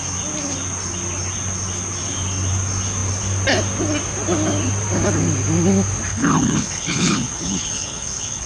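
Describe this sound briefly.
German Shepherd puppies growling in rough, irregular bursts as they play-fight.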